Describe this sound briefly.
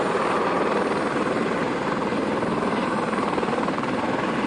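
Turbine tour helicopter running on the pad, its engine and rotors making a loud, steady noise that holds at one level throughout.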